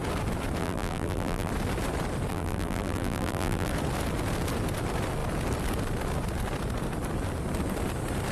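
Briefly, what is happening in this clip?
Steady rush of wind buffeting a motorcyclist's body-mounted microphone at road speed, with the motorcycle's engine and tyre noise running underneath.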